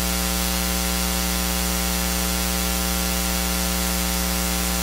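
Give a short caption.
Steady electrical mains hum with a faint hiss and nothing else audible: interference picked up in the recording's audio line.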